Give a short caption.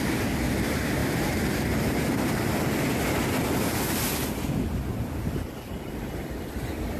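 Sea waves breaking against and washing over stone breakwater blocks: a continuous surf that swells and eases, with wind buffeting the microphone.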